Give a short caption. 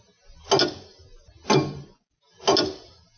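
A clock ticking.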